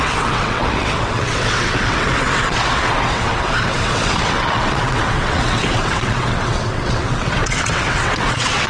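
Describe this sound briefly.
Ice hockey skates scraping and carving across rink ice, with scattered sharp clacks of sticks and puck, over a steady low hum.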